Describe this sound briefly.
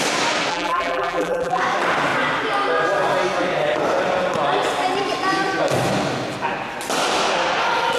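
Background chatter of children's voices in an indoor cricket hall, broken by about half a dozen sharp thuds of hard cricket balls striking.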